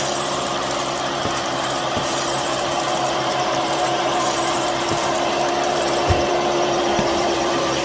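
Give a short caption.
Small electric motor running steadily with a high hum.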